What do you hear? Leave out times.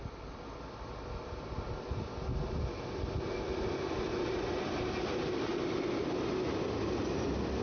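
A train passing through the station.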